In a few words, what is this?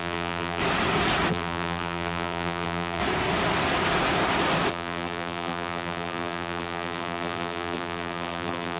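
rain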